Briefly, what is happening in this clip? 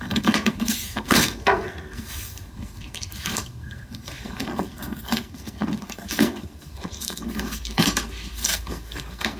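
Cardboard box being torn and pulled open by hand: rustling and scraping of cardboard, with scattered sharp snaps and knocks as the parts inside shift.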